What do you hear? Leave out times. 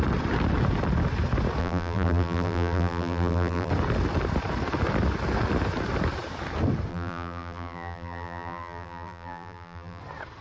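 Wind buffeting the microphone on a moving motorcycle, over the engine and road noise.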